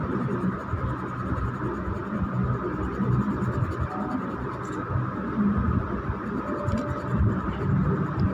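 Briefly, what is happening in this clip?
Orange colour pencil scratching back and forth on paper, shading in a small cut-out paper heart.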